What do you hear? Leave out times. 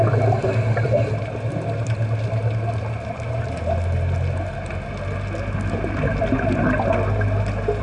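Scuba regulator breathing heard underwater.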